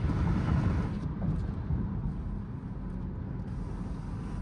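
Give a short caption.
Engine and road noise of a Dodge Durango R/T's 5.7-litre Hemi V8, heard from inside the cabin while driving on the highway.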